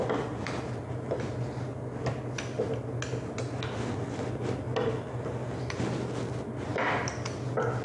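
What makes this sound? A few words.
rolling pin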